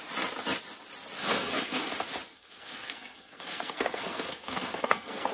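Packaging wrap rustling and crinkling in irregular bursts as a parcel is unwrapped by hand, with a brief lull about halfway through.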